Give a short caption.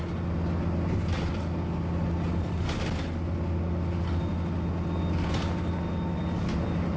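Scania N230UD Enviro400 double-decker bus heard from on board, its five-cylinder diesel running steadily at cruising speed with a deep hum.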